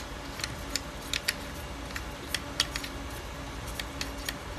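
Light, irregular clicks and ticks, about three a second, as the sliding brake lock's tightening screw is worked back into a Sachtler fluid tripod head by hand.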